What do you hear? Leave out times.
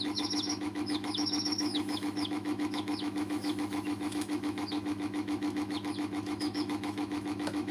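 Chicks peeping in short, high cheeps over a steady machine hum.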